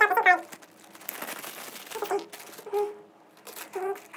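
Small plastic zip-lock bag crinkling and rustling in irregular bursts as it is handled and opened.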